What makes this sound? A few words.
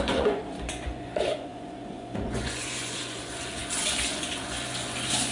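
water tap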